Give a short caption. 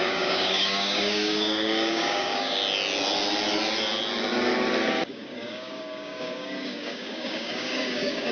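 Modified two-stroke Vespa scooter engines racing, often several at once, running hard with their pitch repeatedly rising and falling as the riders accelerate and ease off. The sound changes abruptly a few times as one shot cuts to the next.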